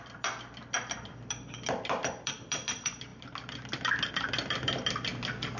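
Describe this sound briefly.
A metal spoon beating eggs in a small glass bowl, clinking rapidly against the glass as the yolks are broken and mixed.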